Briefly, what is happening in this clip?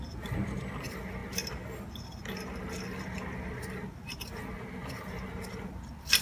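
Motors of a homemade CNC painting machine whirring and clicking as the gantry carries the brush across the board.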